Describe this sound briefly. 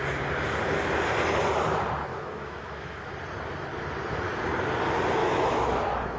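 Diesel engines of heavy earthmoving machinery, articulated dump trucks and excavators, working under load.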